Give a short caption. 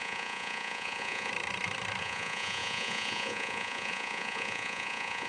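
Heard underwater.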